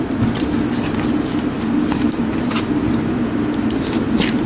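A football trading card being slid into a clear plastic sleeve by hand: soft rustling of plastic and card with a few light clicks, over a steady low room hum.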